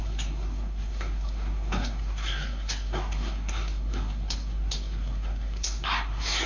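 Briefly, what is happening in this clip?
Close-up mouth sounds of a person eating spicy sauce-covered seafood: wet chewing and lip smacks, with scattered small clicks and a few louder ones. A steady low hum runs underneath.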